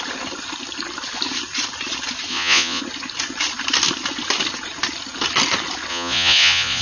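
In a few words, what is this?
water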